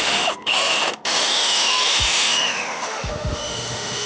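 Electric drill running, drilling a small cotter-pin hole through a foot peg pin. It stops briefly twice, then its whine falls away as it spins down a little over halfway through, leaving quieter knocks.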